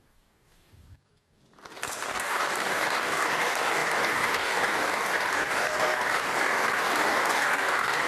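Audience clapping at the end of a piece, starting about one and a half seconds in after a near-silent pause, then steady, sustained applause.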